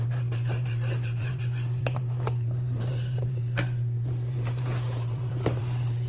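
A cardboard subscription box being opened by hand: scraping and rubbing of cardboard with a few sharp clicks, the sharpest about three-quarters of the way through, over a steady low hum.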